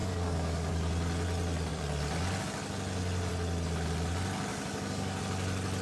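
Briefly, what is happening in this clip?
Supercharged nitro-burning engine of a nostalgia drag roadster being started.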